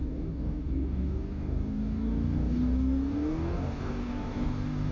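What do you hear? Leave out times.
1968 Camaro engine heard from inside the cabin, running at a steady low drone while cruising.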